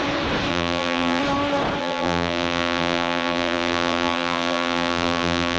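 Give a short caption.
Ego 56-volt cordless electric lawn mower running while cutting grass: a steady motor-and-blade hum and whine over the rush of the spinning blade in the grass.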